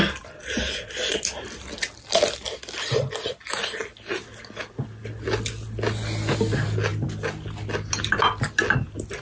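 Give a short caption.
Chewing and biting into barbecued pork on the bone, with irregular wet mouth clicks and smacks.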